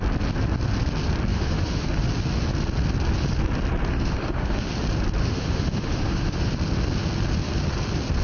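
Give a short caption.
Silenzio 45 electric scooter riding, with wind on the microphone and tyre rumble from the gravel track.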